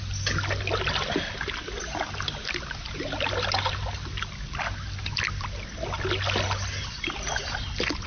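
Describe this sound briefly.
Kayak being paddled through slow river water.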